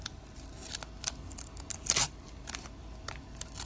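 Wax-paper pack wrapper crinkling and paper being peeled off the back of a baseball card it has stuck to, in short crisp rustles and crackles, loudest about one and a half seconds in.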